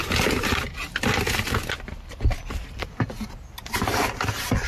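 A hand rummaging in a cardboard parts box, with irregular light clicks and rustles as parts and packaging are handled.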